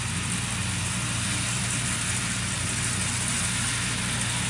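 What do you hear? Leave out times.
Engine of a small tracked rice-hauling carrier running steadily as it crawls across a paddy field.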